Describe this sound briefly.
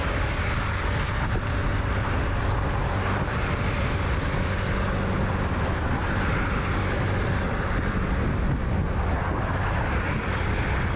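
Steady rush of wind on the microphone of a scooter moving at road speed, over the steady drone of its engine and tyres.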